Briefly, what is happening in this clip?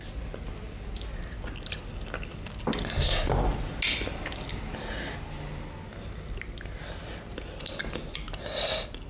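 Close-miked chewing and biting of food: irregular wet mouth sounds and crunches.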